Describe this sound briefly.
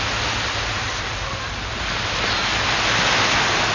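Beach ambience.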